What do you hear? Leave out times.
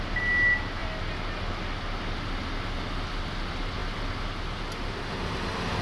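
Steady diesel engine rumble from a container reach stacker working beside the truck.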